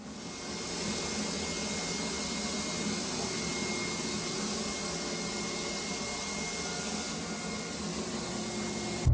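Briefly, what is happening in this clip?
Spray gun blowing white tub-refinishing coating.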